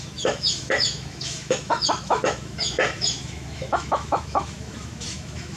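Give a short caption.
Chickens clucking.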